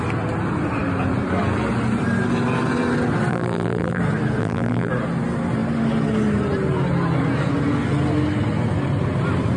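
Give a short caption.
A field of four- and six-cylinder enduro race cars running laps together, their engines rising and falling in pitch as they pass, over a steady crowd murmur.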